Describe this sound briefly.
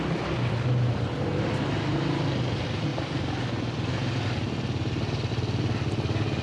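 Emergency vehicle siren.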